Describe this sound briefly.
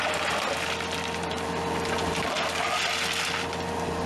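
Bobcat 331D compact excavator's Kubota V2203 four-cylinder diesel running under load with a steady high whine, over continuous crunching, cracking and scraping noises from the machine at work.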